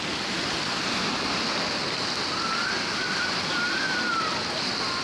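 Steady outdoor background noise, an even hiss with no distinct events. A faint wavering whistle-like tone rises and falls for about two seconds in the middle.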